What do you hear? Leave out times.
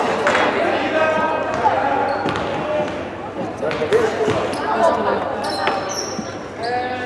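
A basketball bouncing on a hardwood court a few times as a free throw is set up, with players' and spectators' voices around it.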